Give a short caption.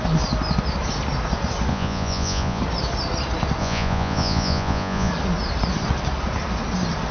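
Quick rhythmic pats of a hand on a tabby cat's back and rump, low soft thuds. Small birds chirp repeatedly in the background.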